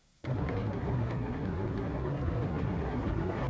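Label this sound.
rumble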